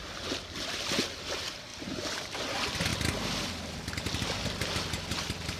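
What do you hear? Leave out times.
Water rushing and splashing along the hull of a moving sailboat as the bow cuts through waves.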